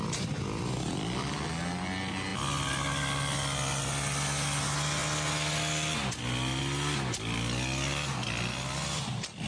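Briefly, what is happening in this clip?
Small motorcycle engines running and being revved, the pitch rising and falling again and again.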